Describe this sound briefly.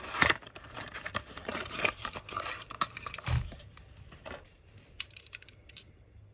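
A cardboard Tomica toy box being opened and the die-cast car taken out.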